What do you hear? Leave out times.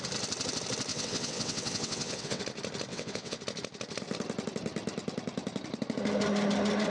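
Veteran motorcycle engines built before 1915 running, a rapid, even beat of firing strokes that changes as one machine gives way to another.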